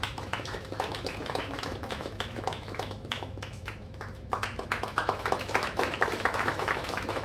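Audience applause, many hands clapping irregularly, lighter at first and growing louder and denser a little past halfway.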